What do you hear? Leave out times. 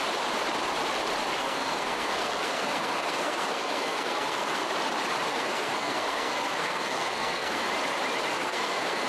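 Mountain stream water running over rocks and a small cascade in a steady rush.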